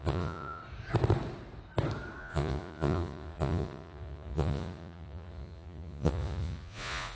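Aerial firework shells bursting overhead: a string of sharp booms at irregular intervals, roughly one a second, the loudest about six seconds in.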